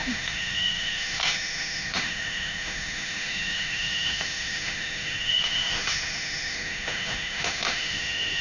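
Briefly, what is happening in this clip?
Sharp knocks of bamboo being handled and fitted into a bamboo-slat wall.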